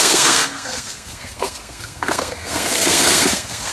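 Dry fallen leaves rustling and crunching in several uneven bursts.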